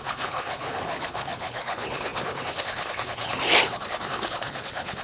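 Water and gravel concentrate sloshing and grating in a plastic gold pan as it is shaken back and forth in a quick, even rhythm, with one louder whoosh about three seconds in. It dies away near the end.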